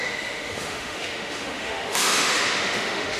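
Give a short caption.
Badminton doubles rally.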